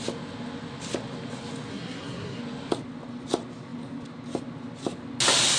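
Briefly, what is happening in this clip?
Kitchen work on ragu sauce: first a few light clinks and knocks of utensils over a steady hum.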